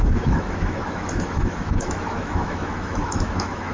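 Computer mouse buttons clicking a few times, several as quick press-and-release pairs, along with a few dull low thumps over a steady low hum.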